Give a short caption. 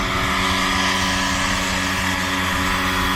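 An 18 kg electric RC scale model of an AgustaWestland AW139 helicopter, driven by a Kontronik Pyro 800-48 motor, hovering low. Its motor and gearbox whine steadily under the whoosh of the rotor blades, at an even level throughout.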